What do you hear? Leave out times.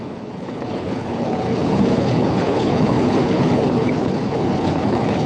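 A Budapest tram running along its line, heard from inside the car: a steady rumble of wheels on the rails, with thin whining tones that drift slowly in pitch.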